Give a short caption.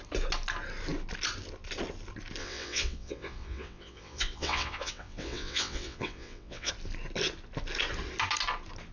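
Close-miked eating of green-skinned orange wedges: wet biting, sucking and chewing of the juicy flesh, with many short sharp clicks throughout.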